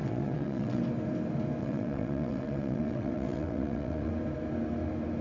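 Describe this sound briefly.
Boeing 737-800 flight simulator's cockpit sound: a steady jet-engine rumble and hum at climb power just after take-off.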